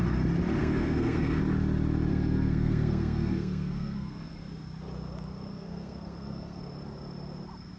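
Electric commuter train running past a level crossing and away, a loud steady low rumble with a hum through it. The rumble drops off sharply about four seconds in, leaving a fainter low hum that fades away.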